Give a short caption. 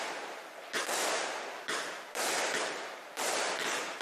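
A 200-shot automatic firework cake firing its finale.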